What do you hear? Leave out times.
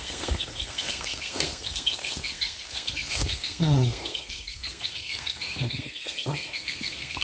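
Insects chirring steadily, with rustling and knocks of grass and vegetation as a caught snakehead is handled on the ground.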